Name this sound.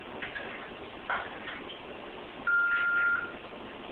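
beep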